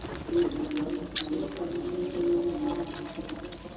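House crows pecking at grain in a bowl and on concrete: scattered quick taps and seed rattles. Under them runs a low, wavering cooing call.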